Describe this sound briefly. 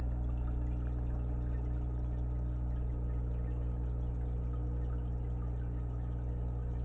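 Aquarium air stone bubbling steadily, an even fizz of water over a steady low hum.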